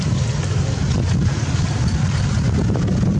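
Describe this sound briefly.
Wind buffeting the microphone: a loud, steady low rumble that wavers without a break.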